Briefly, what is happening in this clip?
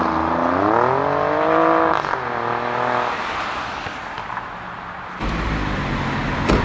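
Alfa Romeo Giulia Quadrifoglio's 2.9-litre twin-turbo V6 accelerating hard in several pulls, the engine note climbing steeply in pitch through the gears.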